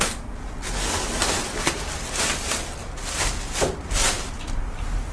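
Hands handling a Lenovo IdeaPad Y520 laptop's plastic bottom case: a string of short scrapes and taps, roughly eight of them, as the case is rubbed and pressed.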